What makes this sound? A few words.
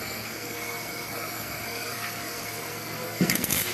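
hammer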